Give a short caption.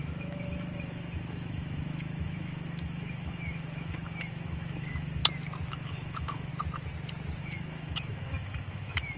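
Small clicks and taps of steamed snail shells being handled and picked out with a toothpick.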